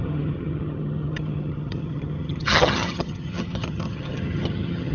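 Water sloshing against the side of a kayak, with one loud splash about three seconds in as a caught bass is let go over the side. A steady low hum and a few sharp clicks run underneath.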